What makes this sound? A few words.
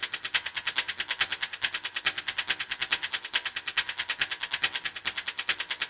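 clicking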